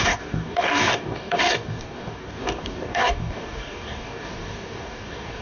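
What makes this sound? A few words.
food scraping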